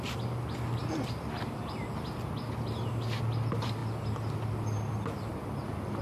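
A basketball bouncing on an outdoor hard court: scattered light thuds, with two sharper ones a little past halfway and about a second and a half later. Under it runs a steady low hum, with faint high chirps.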